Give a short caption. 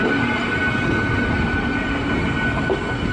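MEMU electric multiple-unit train rolling past at low speed, with a continuous rumble of wheels on rails and irregular clicks as the wheels cross rail joints. A steady high whine runs over the rumble.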